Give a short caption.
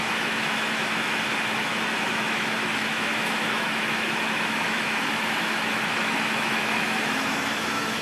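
Heavy diesel engines of a wheel loader and an oilfield service truck running steadily as the loader tows the truck through mud, with a constant hum under the engine noise.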